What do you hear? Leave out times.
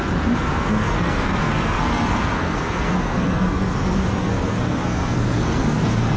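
Steady road traffic noise from cars passing on a wet city street.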